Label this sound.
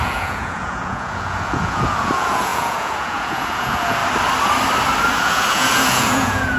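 ambulance siren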